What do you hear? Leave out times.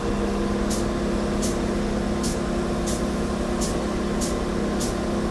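Diesel multiple unit (DMU) train rolling slowly, heard from inside the carriage: a steady engine hum over a low rumble.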